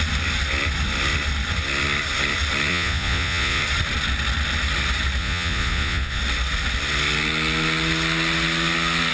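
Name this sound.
motorcycle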